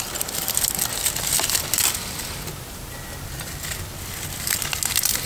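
Dry leaves and tinder crinkling and crackling under hands as they are arranged for a fire, in a few quick spells of crinkles, the sharpest about two seconds in and again near the end.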